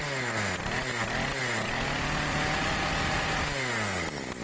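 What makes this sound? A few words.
brush cutter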